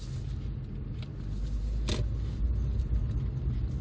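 Steady low rumble of engine and road noise inside the cabin of a moving 2005 Lexus IS250 SE, whose 2.5-litre V6 is running under way. One brief sharper sound comes about two seconds in.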